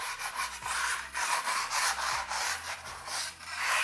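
Steel spatula scraping over a painted wall in a rapid series of short strokes, knocking off small lumps of dried paint left from rolling, as surface preparation before acrylic filler.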